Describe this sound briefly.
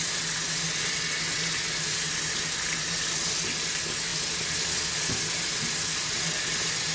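Bathroom sink faucet running steadily, water splashing over a cuckoo clock movement being rinsed under it.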